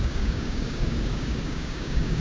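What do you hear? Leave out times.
Steady heavy rain hissing.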